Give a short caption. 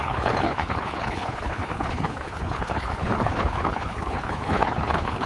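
Wind buffeting the microphone of a rider on an electric motorcycle: a steady rush of air with a low rumble, and no engine sound beneath it.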